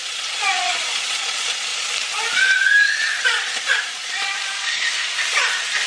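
Sliced sausage sizzling in hot olive oil in a cast iron skillet, a steady hiss. A few brief high-pitched voice sounds rise and fall over it, the loudest about two and a half seconds in.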